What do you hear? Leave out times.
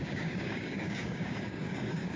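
A long freight train of open-top gondola wagons passes close by at speed, its wheels on the rails making a steady rumble with a rapid clatter.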